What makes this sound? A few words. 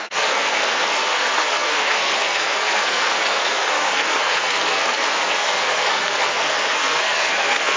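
river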